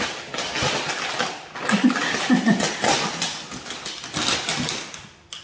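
Plastic snack-chip bag crinkling and rustling as it is handled and torn open with the teeth. The crinkling dies away shortly before the end.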